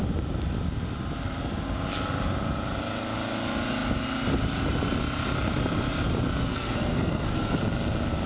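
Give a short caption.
The 1978 American LaFrance tiller ladder truck's 8V71 Detroit Diesel, a two-stroke V8 with a vertical exhaust, running as the truck drives past, its note rising and falling with engine speed.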